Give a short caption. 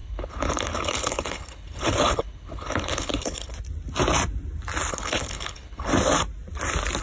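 Soft clay slime being kneaded and squeezed by hand, with rapid sharp crackles and pops of air trapped in the airy, foam-like dough.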